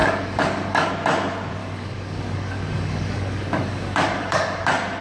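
Hammer blows on a punch driving the old silicon carbide stationary seal face out of a Goulds 23SH pump's seal chamber. Five quick metallic strikes, each ringing briefly, then a pause of about two seconds and five more.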